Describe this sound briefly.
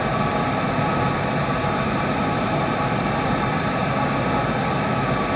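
A steady mechanical hum made of several held tones runs throughout.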